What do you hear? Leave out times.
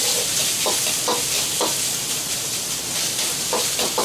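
Minced meat stir-frying in a wok.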